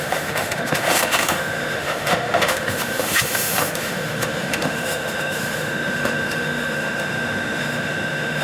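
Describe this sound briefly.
A few faint clicks and knocks of handling.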